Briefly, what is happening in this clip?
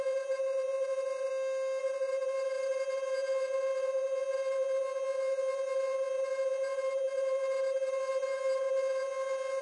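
E.D. Bullard 3H27 "Weltex" outdoor warning siren sounding its Full Alert signal: a loud, steady tone held at one pitch, with no rise or fall.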